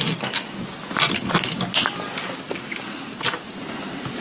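Plastic clicks and snaps of a Transformers MechTech Voyager Megatron toy as its parts are folded and clicked into place, several sharp clicks with the sharpest about two seconds in.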